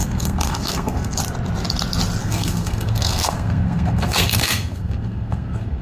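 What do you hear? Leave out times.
Clear plastic shrink-wrap and tape being cut and peeled off small cardboard product boxes: irregular crinkling and crackling.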